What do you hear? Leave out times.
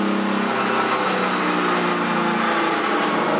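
LS V8 engine of a BMW E46 drift car running on a chassis dyno, held at a steady speed.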